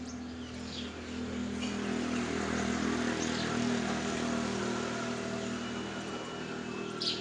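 A steady low mechanical hum, like a motor or passing vehicle, swells through the middle and eases off again. A few short high bird chirps sound over it, the loudest near the end.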